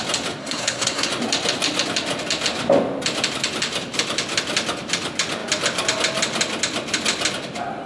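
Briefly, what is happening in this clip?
Fast typing on a keyboard: keystrokes click in quick, dense runs, broken by a few short pauses.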